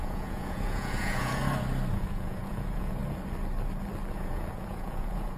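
Car engine running steadily at idle, a low hum as heard from inside a dashcam car, with a brief louder swell of noise about a half to one and a half seconds in.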